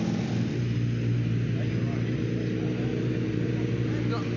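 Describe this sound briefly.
An engine runs at a steady, unchanging pitch, with faint voices over it.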